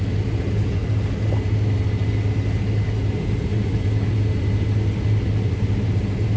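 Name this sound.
combine engine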